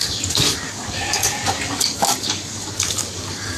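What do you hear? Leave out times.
Close-up eating sounds of rice and curry eaten by hand: a steady run of sharp, wet mouth clicks and smacks from chewing. Bird calls come in now and then in the background.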